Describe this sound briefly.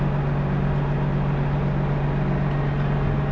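Tow truck's engine running steadily with its boom hydraulics working while it lifts a heavy articulated tractor.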